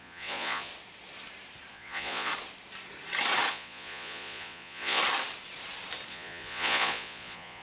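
Hand scythe swishing through tall grass and weeds, cutting in a steady rhythm: five strokes about every second and a half, the last three louder.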